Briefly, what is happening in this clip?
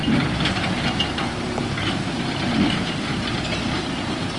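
Diesel tractor engine running steadily at a distance, a low rumble.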